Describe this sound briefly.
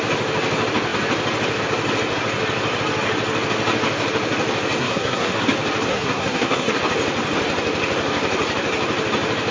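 Brick-breaking machine running steadily, driven by belt from an 8.5-horsepower engine, with the clattering rattle of bricks being crushed into chips.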